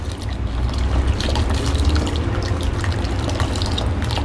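Custard paste trickling in a thin stream into a pot of hot milk while a slotted spatula stirs it, the milk swishing, with faint scattered ticks. A steady low rumble runs underneath.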